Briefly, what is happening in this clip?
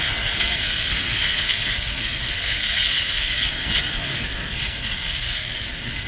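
Burton Canyon snowboard sliding and carving over groomed snow at speed, a steady scraping hiss, with wind buffeting the camera microphone.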